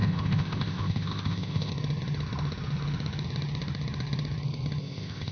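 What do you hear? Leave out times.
A boat engine running steadily, a constant low hum with a fast, even throb.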